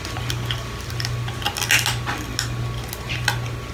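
Steamed blue crab claw shell clicking and cracking as it is picked and sucked at the mouth: a few scattered sharp clicks, the loudest about two seconds in. A low steady hum runs beneath.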